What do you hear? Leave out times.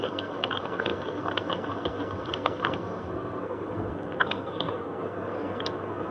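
A stir stick clicking and scraping against a plastic cup while clear resin is mixed.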